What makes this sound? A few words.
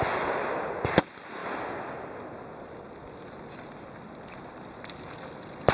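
revolver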